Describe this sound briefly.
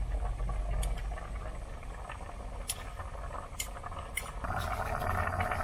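Pot of bean soup simmering on a gas stove.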